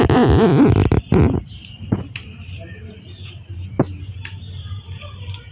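A utensil scraping and stirring spice powder across a ceramic plate, a rough scraping for about the first second and again briefly just after, then two light taps.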